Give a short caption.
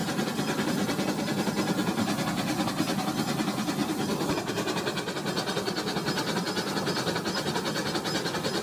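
Battery-powered Rail King toy train running steadily on its plastic track: a continuous motor whir with fast, even clicking of the wheels.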